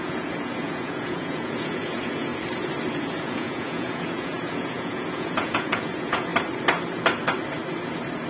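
Batter-coated tempeh frying in oil in a wok, a steady sizzle. About five and a half seconds in comes a quick run of around eight sharp clicks over two seconds.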